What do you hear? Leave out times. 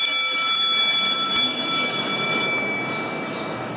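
An electric bell ringing steadily, a bright metallic ring of several held pitches.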